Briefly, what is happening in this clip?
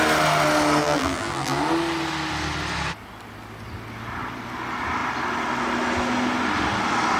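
Cars driving past one after another, among them a VW Golf and a Porsche 911 GT2 RS, engines accelerating with their pitch climbing and stepping down through gear changes.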